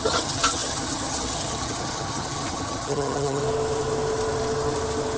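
Shallots, garlic and green chilies sizzling in hot oil in a wok, with a few spatula clicks against the pan in the first second. A steady tone joins the sizzle about three seconds in.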